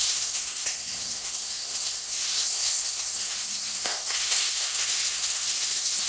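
Semolina batter sizzling as it is spooned into a hot, oiled appe pan with spluttering mustard seeds, a steady frying hiss. A few light clicks of a metal spoon against the pan.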